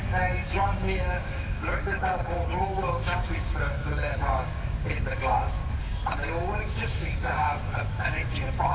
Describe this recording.
moto three free practice three ... copse corner ... dap 4060s to Zoom H5 ...